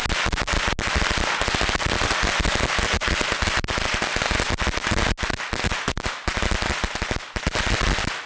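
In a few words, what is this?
firecrackers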